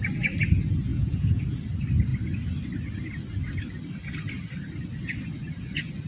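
Outdoor pond-side ambience: a steady high insect drone, with short scattered chirps over a fluctuating low rumble.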